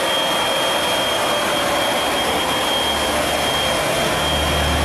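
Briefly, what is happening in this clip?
Cordless electric air inflator running steadily: a rush of air with a steady high whine, pumping up the tube of an inflatable boat.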